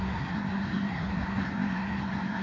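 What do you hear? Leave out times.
Broussard 223 double-row whole-stalk sugarcane harvester running with a steady low hum, growing steadily louder as it approaches through standing cane.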